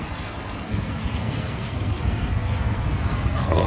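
Low, uneven outdoor rumble that grows louder about a second in, with a brief voice just before the end.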